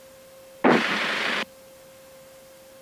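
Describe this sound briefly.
Aircraft headset intercom feed, nearly silent apart from a faint steady tone.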